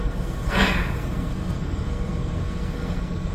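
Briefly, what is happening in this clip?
Ford car's engine idling steadily, heard from inside the cabin, after the car has sat unused for a month.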